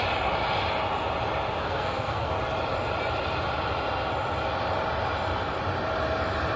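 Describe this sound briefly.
Jet aircraft engines on the airfield: a steady roar carrying a constant high whine.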